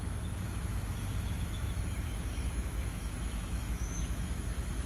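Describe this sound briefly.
Steady outdoor background noise with a low hum underneath, a faint high steady insect-like whine, and a few faint short chirps scattered through.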